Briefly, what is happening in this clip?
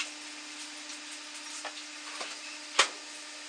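Pallet wood being worked by hand at a workbench: scattered wooden knocks, taps and rubbing over a steady low hum.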